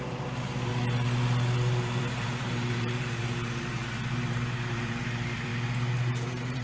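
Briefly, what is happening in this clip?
A motor running steadily, a low even drone that holds one pitch and swells and eases slightly in loudness.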